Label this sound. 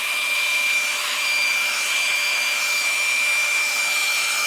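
hair dryer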